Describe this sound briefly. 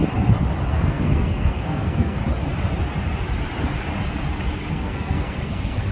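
Wind buffeting the microphone, an uneven low rumble that swells and dips in gusts, over steady outdoor ambience.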